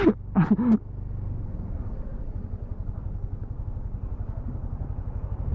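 Motor scooter engine running at idle, a steady low rumble.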